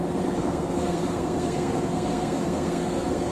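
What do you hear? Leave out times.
LG AiDD Steam F4V910BTSE direct-drive washing machine in its final spin, running at a steady speed.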